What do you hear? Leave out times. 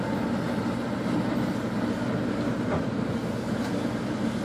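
Case hydraulic excavator's diesel engine running steadily under load while it pulls down a brick building, with clanking and a few sharp knocks from the bucket and falling debris.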